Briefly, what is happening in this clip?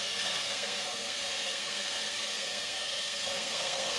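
Electric mini chopper running steadily, coarsely chopping garlic cloves with red onion.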